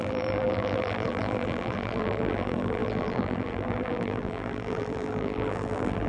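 Steady engine rumble with a slowly falling whine.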